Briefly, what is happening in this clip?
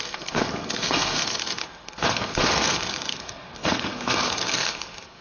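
Consumer fireworks set firing shot after shot.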